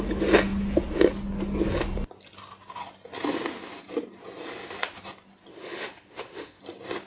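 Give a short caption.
Soft frozen ice being bitten and chewed close to the microphone: dense crunching, bite after bite.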